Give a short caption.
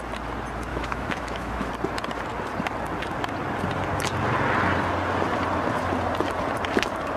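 Footsteps walking on a paved path with irregular clicks and knocks of a handheld camcorder being carried, over a steady hiss.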